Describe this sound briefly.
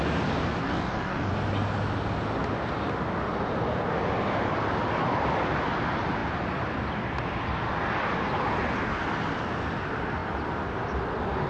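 City street traffic noise, with vehicles passing in slow swells.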